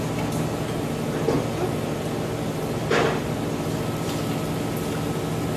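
Chopsticks knocking and scraping on a grill pan while vegetables are turned, with a small knock about one and a half seconds in and a louder short clatter about three seconds in, over a steady low hum.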